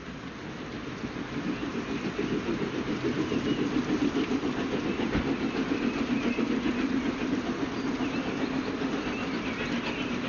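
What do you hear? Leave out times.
Royal Scot class 4-6-0 steam locomotive No. 46100 working a train.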